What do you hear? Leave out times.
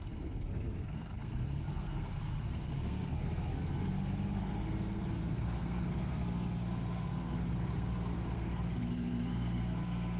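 Two John Deere tractors' diesel engines running hard under load, pulling against each other on a chain in a tug-of-war. A loud, steady engine note.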